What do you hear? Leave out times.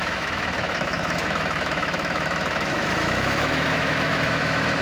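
John Deere 5405 tractor's three-cylinder diesel engine running just after starting.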